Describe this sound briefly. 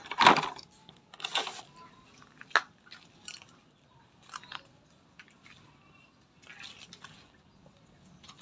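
Footsteps crunching on gravel and stony dirt.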